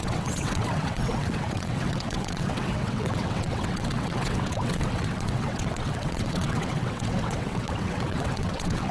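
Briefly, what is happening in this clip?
Campfire crackling, with many irregular small snaps, over the steady rush of a flowing river.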